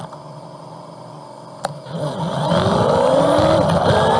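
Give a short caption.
1999 Honda Gold Wing 1500's flat-six engine on a four-times sped-up recording.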